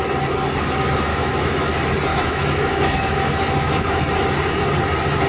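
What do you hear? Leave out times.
Hitachinaka Seaside Railway KiHa 11 diesel railcar under way, heard from on board: its Cummins diesel engine runs at a steady note over the rolling noise of the wheels, with a few faint clicks.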